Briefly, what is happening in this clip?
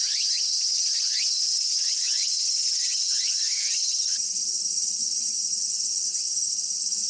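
Steady, dense, high-pitched chorus of singing insects.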